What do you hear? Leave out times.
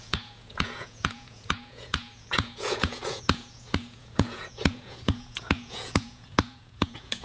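A round stone knocking wooden stakes into the ground.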